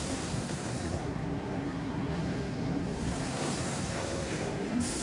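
Pneumatic form-fill-seal packaging machine running: a steady mechanical hum with repeated hisses of compressed air. The loudest hiss comes near the end.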